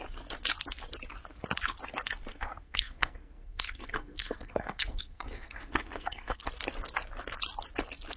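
Close-miked chewing of a mouthful of sticky yellow grain with a brown topping: irregular crunches and many small wet mouth clicks, with a fresh bite about three and a half seconds in.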